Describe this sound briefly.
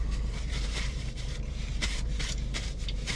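A paper napkin crinkling and rustling in irregular short crackles as greasy hands are wiped, over a steady low hum inside a parked car.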